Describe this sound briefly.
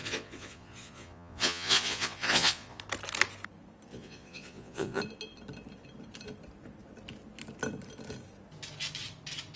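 Plastic storage containers being handled: scattered clicks, knocks and clinks as drawers and lids are moved.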